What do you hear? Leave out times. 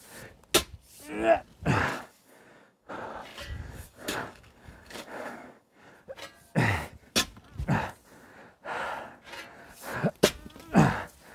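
A heavy steel garden hoe, its head cut from half a plow disc, chopping into and dragging loose soil.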